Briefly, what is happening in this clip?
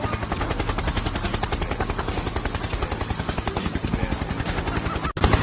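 Helicopter rotor noise.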